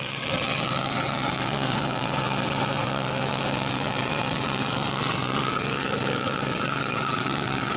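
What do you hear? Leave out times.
Small single-cylinder engine of a 7 hp mini power tiller running under load as its rotary tines churn soil, a steady drone.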